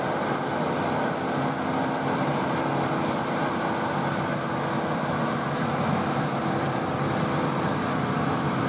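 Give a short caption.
A John Deere 8R tractor's diesel engine runs steadily under load while pulling a KMC six-row peanut picker, the picker's threshing machinery running with it. Together they make a constant drone with a few held tones.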